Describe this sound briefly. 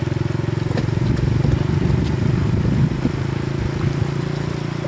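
A small engine running steadily with a low, rapidly pulsing hum.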